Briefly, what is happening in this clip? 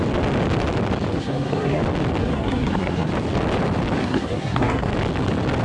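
Wind buffeting the microphone at the open window of a fast-moving passenger train, mixed with the steady rumble of the coaches running on the rails.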